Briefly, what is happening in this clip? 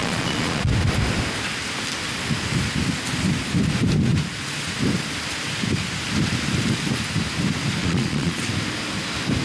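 Outdoor field ambience.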